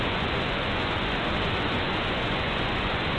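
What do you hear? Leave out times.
Loud, even static hiss from a cheap 808 keychain camera's audio, with no motor whine or other event in it.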